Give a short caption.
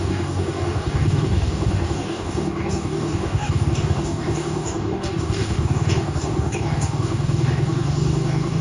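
An air compressor runs steadily under the hiss of a paint spray gun being used to spray-paint. A low rumble swells and eases several times.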